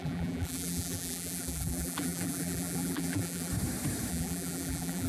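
A steady hiss comes in about half a second in and cuts off suddenly near the end, with two faint computer-mouse clicks during it.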